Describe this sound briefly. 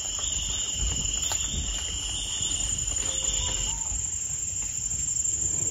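Rainforest insects calling: a steady high-pitched buzz.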